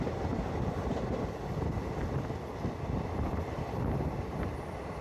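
DEMU (diesel-electric multiple unit) passenger train running along the track, heard from on board: a steady rumble with frequent short knocks and rattles.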